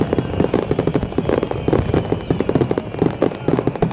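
Fireworks barrage: many aerial shells bursting in quick succession, several sharp bangs and cracks a second overlapping one another.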